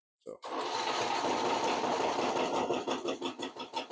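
Homemade drill-powered worm-castings sifter starting up: the electric drill drives the spring-mounted wooden screen trays into a fast, even thumping that shakes the screens, a bit noisy. The thumping slows and fades near the end as it is switched off.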